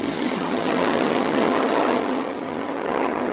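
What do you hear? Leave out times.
Sea surf breaking on a sandy beach.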